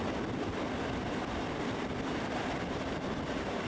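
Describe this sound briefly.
Steam-hauled train running at speed, heard from an open coach window close behind the Deutsche Reichsbahn class 50 steam locomotive 50 3673: a loud, steady din of the locomotive working and the wheels running on the rails.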